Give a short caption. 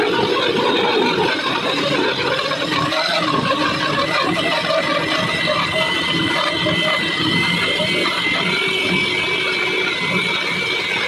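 Electric blender motor running steadily as it blends ash gourd pieces into juice, with a faint whine.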